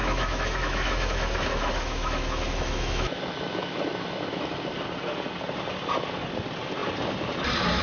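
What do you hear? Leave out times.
TYM 754 tractor's diesel engine running steadily under load while dragging a land plane over a gravel road, with gravel scraping and rattling against the blade.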